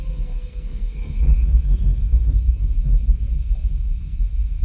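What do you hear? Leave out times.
Eerie horror-film soundtrack of the cursed videotape sequence, with a low rumbling drone underneath.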